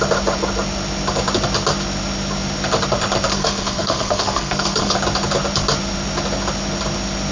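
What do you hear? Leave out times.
Typing on a computer keyboard: irregular runs of key clicks with short pauses between them, over a steady background hum.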